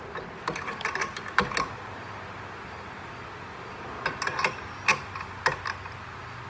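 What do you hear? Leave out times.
Small steel nuts, washers and a wrench clicking and clinking against a turbo's spring gate bracket as the hardware is fitted by hand, in short clusters of light metallic taps.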